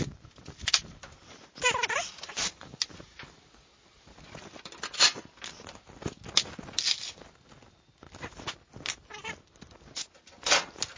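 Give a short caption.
Irregular clicks, knocks and light metallic clatter of tools and parts being handled while a washing machine is taken apart.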